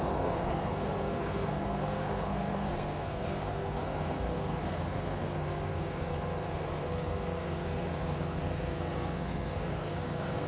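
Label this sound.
cricket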